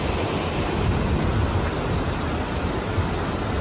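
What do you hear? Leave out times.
Steady roar of rushing water from Peričnik waterfall, a dense, even hiss without any pitch.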